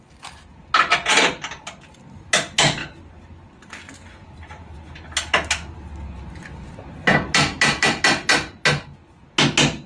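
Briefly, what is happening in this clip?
Hammer striking metal on a car's front suspension, in bursts of quick blows with pauses between.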